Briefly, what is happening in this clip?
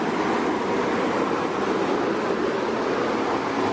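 Ceccato Aquarama Stargate S7 rollover car wash at its brush stage: the spinning nylon side and top brushes scrub a wet car with a steady, loud rushing and swishing.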